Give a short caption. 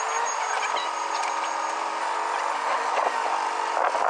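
Lorry and tractor engines running steadily while the stuck lorry is towed.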